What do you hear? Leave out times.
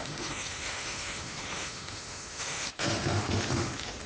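Water from a fire hose spraying onto burning rubble with a steady, rain-like hiss and scattered ticks.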